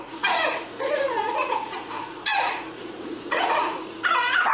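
Baby laughing hard in about five separate bouts of giggles, the last one near the end the highest-pitched and squealing.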